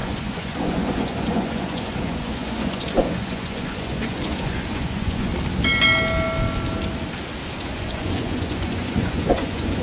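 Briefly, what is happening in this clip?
Heavy rain falling on puddles and muddy runoff water.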